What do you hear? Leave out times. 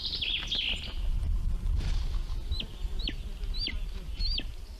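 Golden eagle calling.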